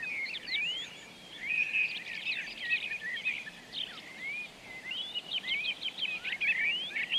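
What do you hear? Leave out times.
Woodland songbirds singing: a busy chorus of quick chirps and whistles, with a couple of brief lulls.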